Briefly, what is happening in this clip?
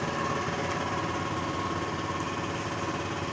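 Air spray gun hissing as it sprays silver chrome solution onto a steel wheel, over the steady hum of an air compressor.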